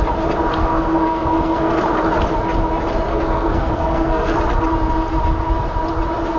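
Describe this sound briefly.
Electric bike's drive motor whining at one steady pitch while cruising at a constant speed. Heavy wind rumble on the microphone and road noise run underneath it.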